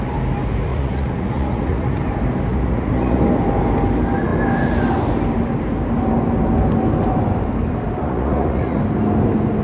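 Jet engines of a twin-engine widebody airliner passing overhead: a steady low rumble, with a brief high hiss about four and a half seconds in.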